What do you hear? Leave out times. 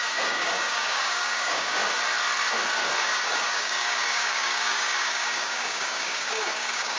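Steady machine hum with a few held whining tones, and a handful of faint soft thumps.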